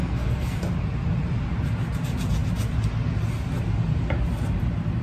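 Kitchen knife slicing tomato on a wooden cutting board: a few soft cuts and light taps of the blade on the wood, over a steady low hum.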